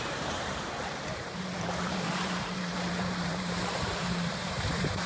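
Small waves washing at the shore with wind on the microphone. From about one and a half seconds in, the steady hum of a jet ski's engine running on the water.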